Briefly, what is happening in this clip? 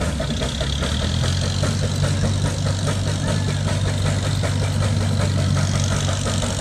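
Steam traction engine running under way, its exhaust beating in a quick, even rhythm.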